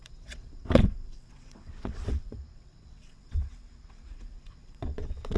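Handheld hot stapler (plastic repair welder) being worked against a cracked plastic door panel: several knocks and clicks of the tool and panel being handled, the loudest about half a second in, over a faint high steady tone.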